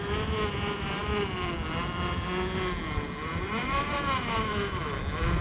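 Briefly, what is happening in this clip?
Hobbywing Quickrun Fusion Pro brushless motor of a Cross RC scale crawler whining, its pitch rising and falling with the throttle as the truck crawls.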